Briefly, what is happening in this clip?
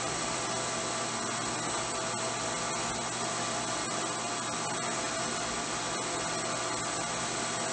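CNC milling machine spindle running at high speed while a small engraving bit cuts lettering into a 52100 tool-steel coin die: a steady high whine over an even hiss.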